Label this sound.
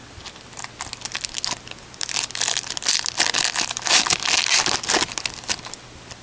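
card pack wrapper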